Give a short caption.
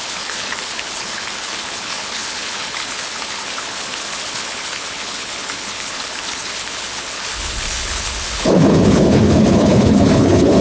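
Steady rain.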